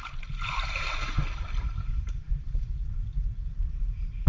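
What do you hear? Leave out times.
Water sloshing and splashing as a person wades in a muddy creek and digs with his hands at the mud and roots of the bank. The splashes come in several spells.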